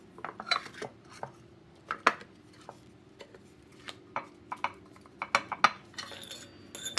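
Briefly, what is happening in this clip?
Metal rattling and clinking.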